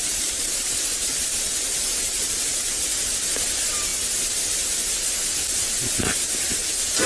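Steady low rumble with hiss, background noise of an open game drive, with no distinct event. A voice begins near the end.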